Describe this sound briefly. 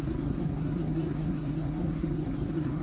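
BMW 3 Series diesel engine idling steadily, heard from inside the car's cabin.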